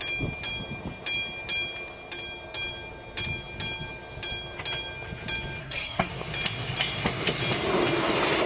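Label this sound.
crossing bell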